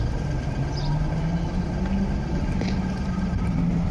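Konstal 13N tram moving slowly along the track, a steady low hum among street traffic, with a couple of sharp clicks about three seconds in.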